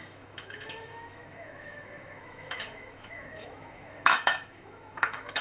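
A spoon and dishes clinking and knocking against an aluminium pressure cooker as spices are spooned in. There are a few separate clinks, the loudest a little past three and a half seconds in.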